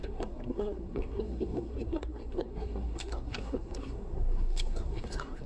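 A person chewing and biting lemon-soured chicken feet and bamboo shoot strips: wet, crunchy clicks and smacks, several a second, over a steady low hum.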